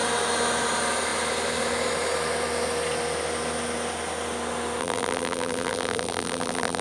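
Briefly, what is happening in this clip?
Skid-steer loader's diesel engine running at a steady idle, an even hum that doesn't rise or fall.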